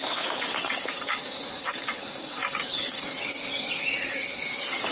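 Forest insects trilling steadily in a high, unbroken tone, with scattered light clicks and rustles of dry leaf litter.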